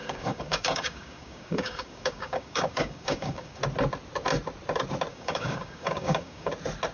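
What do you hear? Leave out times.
Hand-held Phillips screwdriver driving screws into the sheet-metal mounting bracket of a Dometic heater kit: a run of irregular, sharp metallic clicks and ticks as the screwdriver turns and the screws seat.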